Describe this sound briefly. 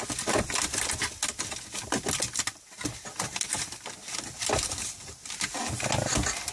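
Audi Q7 centre-console trim pieces being handled and pressed into place by hand: an irregular run of plastic clicks, taps and rattles, with a few louder knocks.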